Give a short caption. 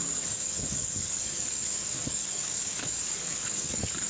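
Horizontal flow pack wrapping machine running steadily with a constant high whine and a lower hum, with knocks and clicks.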